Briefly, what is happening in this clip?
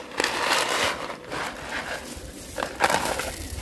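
Thin dry noodles being broken up by hand and shaken out of a cardboard box.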